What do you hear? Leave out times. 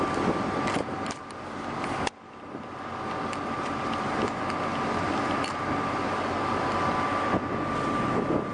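Small fishing boat's engine running steadily at cruising speed, with a steady whine over the rush of water along the hull and wind on the microphone.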